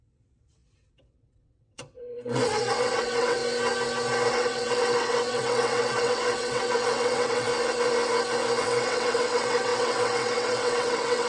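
KitchenAid stand mixer switched on with a click about one and a half seconds in, its motor spinning up and then running at a steady hum as the flat beater mixes peanut butter into eggs; it stops abruptly just before the end.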